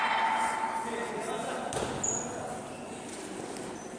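Echoing gymnasium room noise that fades, with a single basketball bounce on the court about two seconds in.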